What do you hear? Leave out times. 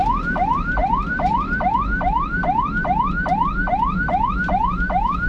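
Emergency vehicle siren on a fast yelp setting.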